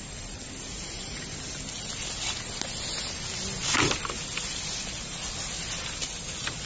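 A cast net being hauled back through shallow river water by its rope, with one brief splash about four seconds in and a faint click a little before it. Behind it runs a steady high-pitched insect drone.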